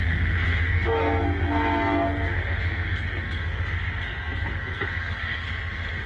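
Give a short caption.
Amtrak GE Genesis P42DC diesel locomotive and its passenger train passing close at speed, with steady engine and wheel noise.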